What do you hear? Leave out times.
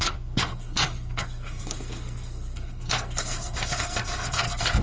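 Irregular brushing and rubbing strokes of a brush working loose glitter on a tumbler.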